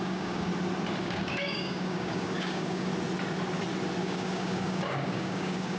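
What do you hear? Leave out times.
Diesel engine of a Volvo EC480E HR high-reach demolition excavator running steadily with a constant hum while its demolition grapple crushes and tears the thin steel skin of a toppled silo, giving scattered metallic crunches, creaks and clanks.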